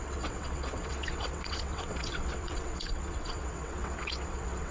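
Close-miked chewing and biting of a person eating, with scattered light clicks, the sharpest about three seconds in and another just after four seconds.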